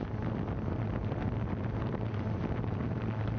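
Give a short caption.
Quadcopter drone's motors and propellers whirring with a steady low hum, heard from the camera mounted on the drone, with wind rushing over the microphone.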